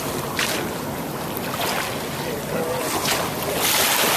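Wind on the microphone over water lapping, with a few short sharp hits and a louder rush of wind about four seconds in.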